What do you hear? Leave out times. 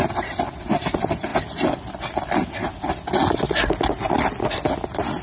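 Boots crunching and scuffing on packed snow in quick, irregular steps as a person shadowboxes, shifting her feet with punches and a push kick.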